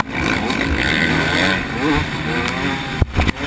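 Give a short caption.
TM Racing 144 two-stroke motocross bike's engine revving up and down as it is ridden hard round a dirt track, heard from a camera mounted on the bike, with wind noise and frequent sharp knocks.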